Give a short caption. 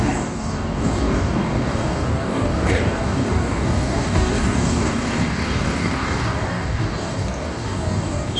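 City bus in street traffic, with a steady engine and road rumble.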